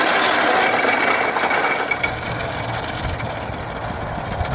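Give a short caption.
Plastic toy push lawnmower rattling as its wheels roll over concrete.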